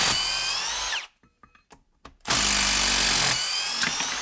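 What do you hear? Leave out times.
Milwaukee brushless impact driver hammering in reverse to back Timberlok screws out of wood. Each loud burst of rapid impacts gives way to the motor spinning free with a falling whine as the screw comes loose.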